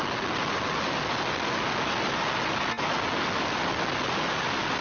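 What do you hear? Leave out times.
F/A-18 fighter's twin jet engines run at full power on a carrier catapult, a steady loud rushing noise while the launch signals are given.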